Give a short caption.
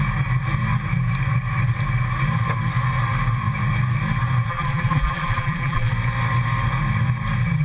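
Side-by-side utility vehicle's engine running steadily as it drives along a rough dirt trail, heard from inside the cab. Its pitch rises and falls several times as the throttle changes.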